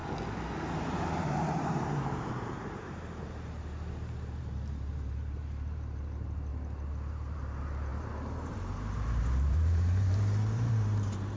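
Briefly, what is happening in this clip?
Road traffic: several vehicles pass one after another, each swelling and fading.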